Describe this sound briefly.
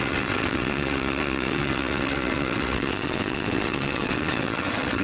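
Triumph Scrambler 1200 XC's 1200 cc parallel-twin engine under way. The revs rise several times as the bike accelerates and drop back at the gear changes and roll-offs.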